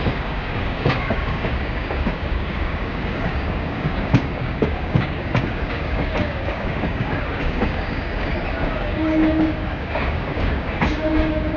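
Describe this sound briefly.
Passenger train running, heard from inside the coach: the wheels clicking over rail joints with a steady rumble.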